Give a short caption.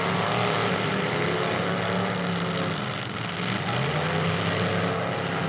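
Engines of full-size demolition derby pickup trucks revving hard, the pitch climbing and dropping over and over as they push and ram in the dirt, with a few sharp knocks along the way.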